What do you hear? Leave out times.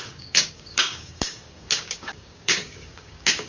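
Hand hammer striking a red-hot steel sprocket on a steel block anvil, hand-forging it into a machete blade.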